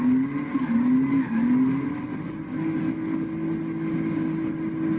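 Race car engine heard from inside the cabin, its pitch rising and dropping three times in quick succession, then holding a steady high note.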